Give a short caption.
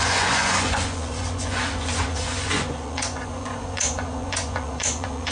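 Steady low electrical hum from a CRT television that powers up but shows no picture.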